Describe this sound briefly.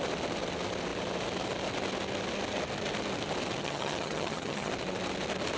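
Onboard sound of a Caterham SP/300.R racing sports prototype at speed: its supercharged four-cylinder engine running under load with air rushing over the open cockpit.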